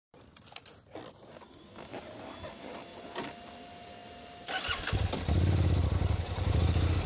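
Honda NC700X motorcycle's parallel-twin engine starting about four and a half seconds in and then running, after a few clicks and knocks and a faint steady whine.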